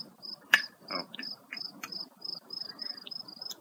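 An insect chirping in a steady high-pitched rhythm, about three short chirps a second, faint against near silence. A single sharp click stands out a little under a second in.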